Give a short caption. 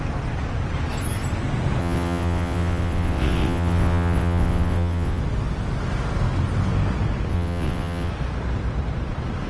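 Street traffic: a steady mix of engines and tyre noise.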